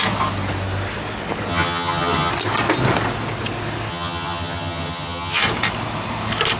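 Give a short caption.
Steel chains and hooks clinking and clanking on a heavy-haul trailer deck, in a run of irregular sharp metallic hits and jingles. A truck engine idles steadily underneath.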